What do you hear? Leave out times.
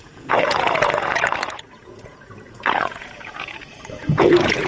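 Scuba diver breathing through a regulator underwater.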